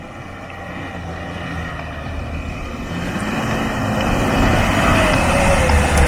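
A new Land Rover Defender towing an off-road caravan drives along a sandy dirt track towards the listener. The engine and tyres grow steadily louder as it approaches, and a heavy low rumble builds near the end as it comes close.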